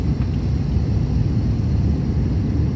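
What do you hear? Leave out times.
Steady low rush of engine and airflow noise inside the cabin of an Airbus A321 airliner in flight.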